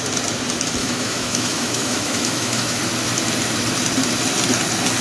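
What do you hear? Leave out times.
Kato N-scale F7 A-B model diesel locomotives and freight cars running on model track, a steady hiss and whir of motors and wheels.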